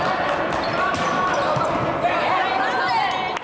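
Men's volleyball rally in a large echoing gym, cutting in suddenly just after the start: players shouting and calling, with a few sharp smacks of the ball being hit.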